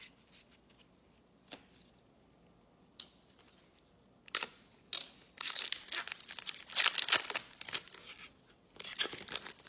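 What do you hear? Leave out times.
Trading card pack wrapper being torn open and crinkled: a few light clicks of handled cards first.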